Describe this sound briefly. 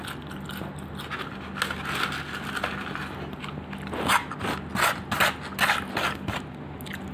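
Close-up chewing and crunching of crispy fried chicken (ayam geprek), with wet mouth clicks and bites.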